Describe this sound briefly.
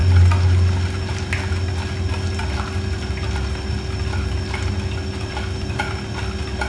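Hand-held wire whisk stirring a liquid ice cream mix in a bowl: soft sloshing with light ticks of the whisk against the bowl, over a steady low hum.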